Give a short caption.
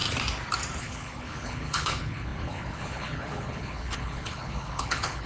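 Metal tongs clicking and clacking against the wire fry baskets and pot rims of a deep-fryer, in several quick clusters of sharp clicks.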